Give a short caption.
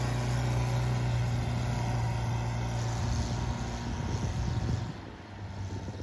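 UAZ-469 off-roader's engine running hard at held high revs as it climbs through deep mud, a steady loud drone with the tyres churning the mud.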